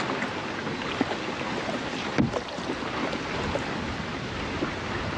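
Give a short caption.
Kayak being paddled: water splashing and dripping off the paddle blades, with small clicks and knocks.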